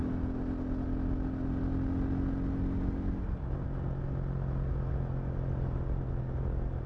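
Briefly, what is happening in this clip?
Italika RT250 motorcycle engine running at a steady cruising speed under a rush of wind noise.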